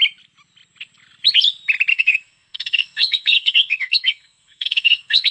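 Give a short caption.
Stripe-throated bulbul (merbah lekir) singing.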